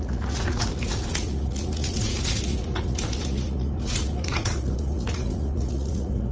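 Metal costume jewelry pieces clinking and chinking against each other in irregular small clicks as tangled pieces are handled and pulled apart; the clinks stop about five and a half seconds in.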